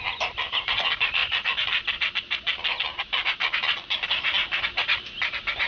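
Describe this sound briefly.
Great blue heron nestlings begging at the nest: a rapid run of short, harsh, repeated calls.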